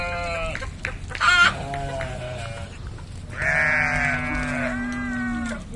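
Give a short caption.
A flock of sheep bleating.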